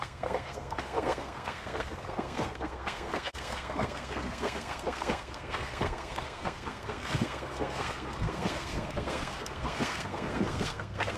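Wind buffeting the microphone over moving water, with irregular crackling gusts and a faint steady low hum underneath.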